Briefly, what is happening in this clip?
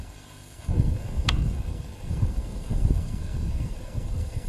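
Irregular low rumbling of wind on the microphone in an open field.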